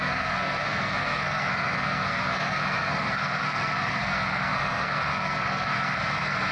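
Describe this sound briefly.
Claas Mega 204 combine harvester running steadily while its unloading auger empties the grain tank into a truck: a constant engine hum with a steady high machinery whine over it.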